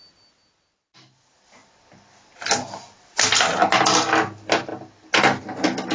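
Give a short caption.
Glass marbles rolling and clattering through a homemade wooden pinball machine, knocking against wood and wire rails, with the wooden flippers clacking. The sound comes in bursts of rapid clicking.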